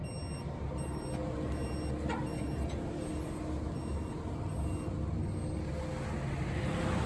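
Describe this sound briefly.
Diesel truck engine running steadily while a backup alarm beeps in a regular series.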